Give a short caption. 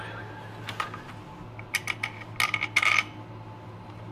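Metal tools and engine parts clinking and scraping as they are handled while the oil filter housing is refitted.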